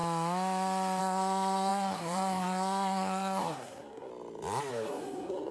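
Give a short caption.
Two-stroke petrol chainsaw cutting through a felled coconut palm trunk.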